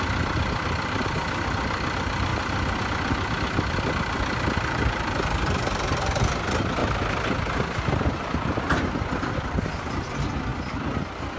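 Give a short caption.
Tractor engine running.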